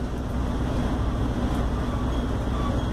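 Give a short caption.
Steady engine and road noise heard inside the cabin of a Mercedes-Benz OF-1721L city bus in service, an even drone with no sudden events.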